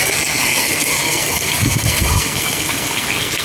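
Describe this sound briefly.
Pumped irrigation water flowing and trickling through the furrows of a sugarcane field, a steady rush, with a few brief low rumbles.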